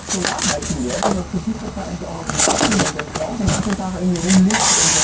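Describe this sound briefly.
Handling of a CPU's retail packaging: irregular rustling, clicks and taps of cardboard box flaps and a clear plastic clamshell tray being moved and opened.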